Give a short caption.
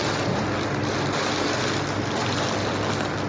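Steady hum of a running electric fan.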